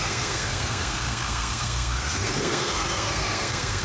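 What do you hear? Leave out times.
A Studebaker's V8 engine running, with its pitch rising and falling a few times as it is revved.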